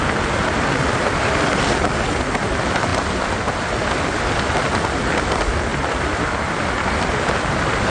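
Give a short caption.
Steady rumbling wind and road noise from a vehicle driving at speed, the airflow buffeting the microphone.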